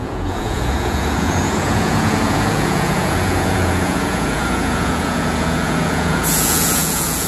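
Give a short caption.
Class 150 diesel multiple unit moving along the platform close by.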